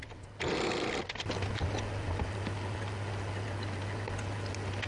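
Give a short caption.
Small machine tool drilling and reaming holes in a metal lathe tool holder.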